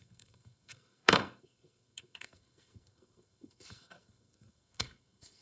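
Handling sounds as a flow restrictor, gripped by a screw driven into it, is pulled out of a metal shower head handle with needle-nose pliers: light metal clicks, a loud thunk about a second in, and a sharper knock near the end.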